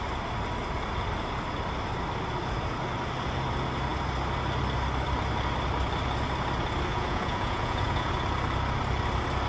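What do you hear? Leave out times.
DAF XF105's Paccar MX 460 hp Euro 5 turbo diesel, a straight-six, idling steadily at a constant pitch.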